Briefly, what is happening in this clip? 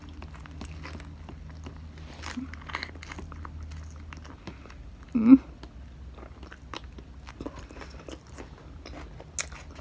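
Close-up mouth sounds of biting into and chewing a hamburger with lettuce: many soft, wet chewing clicks and light crunches.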